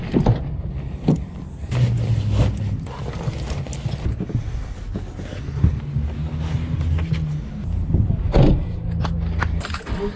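Knocks and clatter of gear being loaded into the rear cargo area of a hatchback car over a steady low rumble, with one louder bang about eight seconds in.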